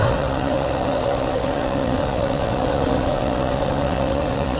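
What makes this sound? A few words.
belt sander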